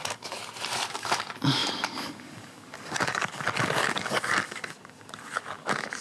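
Hard plastic parts of a robot vacuum's housing being handled and worked apart: a run of clicks, creaks and crinkling, busiest around the middle.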